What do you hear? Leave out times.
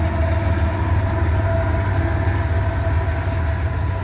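Canadian Pacific freight train passing close by.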